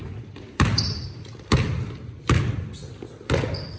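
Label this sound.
basketball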